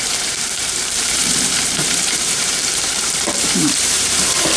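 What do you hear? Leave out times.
Chopped onion flowers and grated coconut sizzling in a frying pan as they are stirred and scraped with a wooden spatula, with small clicks of the spatula against the pan.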